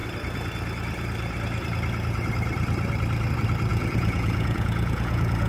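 Small river boat's motor running with a steady low hum, growing louder over the few seconds.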